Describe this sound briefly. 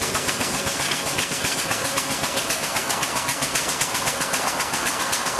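Steam traction crane engine working up a steep hill.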